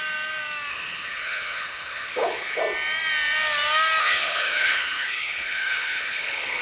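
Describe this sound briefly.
Radio-controlled model helicopter (Graupner Koala converted to a single main rotor with fixed pitch and a tail rotor) in flight: a high motor and gear whine whose pitch rises and falls again and again as the rotor speed changes with throttle. A few brief sharp sounds stand out over it.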